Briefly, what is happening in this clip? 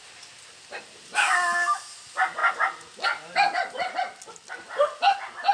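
A dog yelping.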